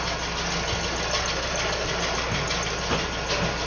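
Steady low hum and hiss of an old home-video camcorder recording, with a few faint clicks.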